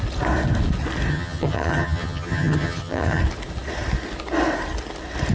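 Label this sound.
breathing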